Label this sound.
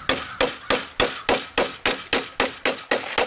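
hammer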